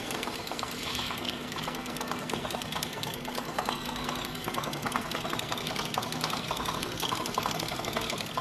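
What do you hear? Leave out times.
Automatic four-side-sealing toothpick packing machine running: a rapid, even mechanical clatter from its feed and sealing mechanism, with a few louder knocks now and then.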